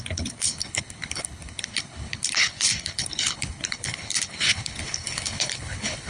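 Irregular sharp crackles and snaps of dry leaves and twigs: footsteps through crisp fallen leaves, then a small fire of dry twigs crackling as it burns.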